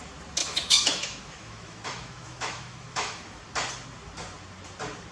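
Soft pats of a hand on a baby monkey's back as it sleeps on a person's chest, a steady series of light taps almost two a second, loudest just after half a second in.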